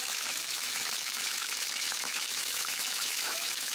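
Chicken pieces frying in hot oil in a pan: a steady sizzle with scattered crackles and pops.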